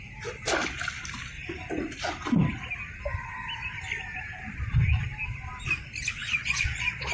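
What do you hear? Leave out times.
Small birds chirping steadily.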